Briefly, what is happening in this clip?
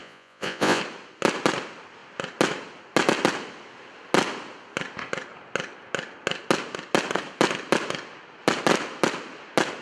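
Emperor Maximum Impact 180-shot firework compound cake firing.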